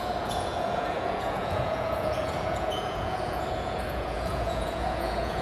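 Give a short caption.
Echoing gym ambience during basketball play: basketballs bouncing on a hardwood floor as short sharp knocks, over a steady murmur of many voices.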